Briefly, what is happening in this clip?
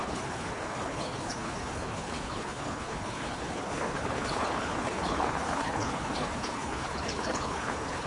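Outdoor city ambience.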